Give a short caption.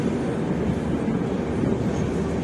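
Swarna Shatabdi Express passenger train running along the track: a steady low running noise of the wheels on the rails, with a few faint clicks.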